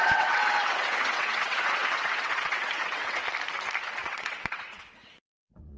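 Audience applauding a dance performance, with one long high cheer over it at the start. The applause fades out about four and a half seconds in.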